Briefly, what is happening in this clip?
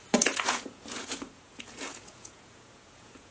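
Clear floam slime full of foam beads being poked, stretched and pressed by hand, giving bursts of crackly clicking and crunching.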